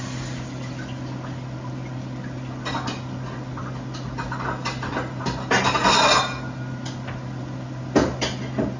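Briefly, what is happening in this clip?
Kitchen clatter at the stove: several groups of sharp clinks and knocks of metal pots, pans and utensils over a steady low hum.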